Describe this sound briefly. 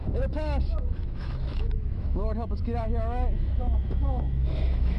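Voices with no words the recogniser could make out, over a loud steady low rumble.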